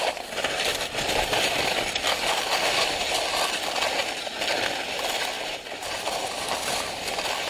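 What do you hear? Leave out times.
Skis sliding and scraping over snow, a loud hiss that swells and eases with each turn.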